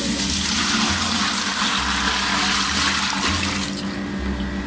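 Besan, yogurt and lassi batter being poured in a steady stream into a pot of fried onions and spices in oil. The pour stops about four seconds in.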